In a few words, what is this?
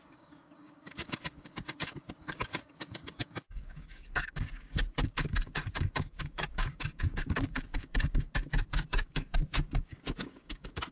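digging tool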